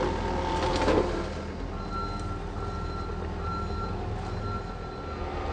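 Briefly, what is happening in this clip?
John Deere compact track loader's diesel engine running.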